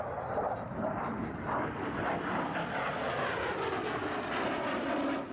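F-16 Fighting Falcon's jet engine during a pass, a loud rushing jet noise that builds over the first few seconds and then falls off sharply near the end.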